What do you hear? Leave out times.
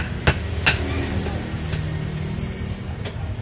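Knife chopping cooked pork on a thick wooden chopping block.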